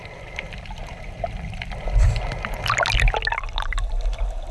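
Water sloshing and bubbling as picked up by a camera held underwater while snorkelling, with scattered crackles and a louder burst of bubbling about three seconds in.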